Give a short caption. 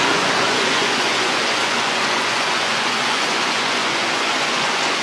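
Steady rushing outdoor noise with a few faint knocks.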